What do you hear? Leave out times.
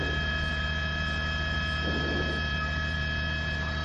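Electrical hum with several thin, high, unchanging tones layered over it.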